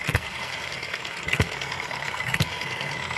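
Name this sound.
model engine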